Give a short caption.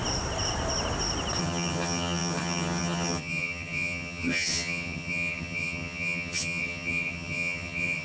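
Crickets chirping in a steady pulsing trill.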